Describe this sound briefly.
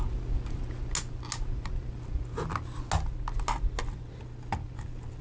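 Flathead screwdriver prying at the seam of a plastic telephone handset: scattered sharp plastic clicks and snaps as the blade catches and slips.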